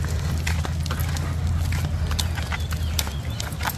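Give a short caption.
Wheels of a pushed stroller wagon rolling on asphalt, a steady low rumble, with footsteps and irregular light clicks and rattles from the wagon.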